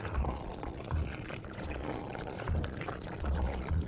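Wooden spoon stirring penne in a thick, creamy cheese sauce in a pot: wet, sticky squelching with irregular soft knocks.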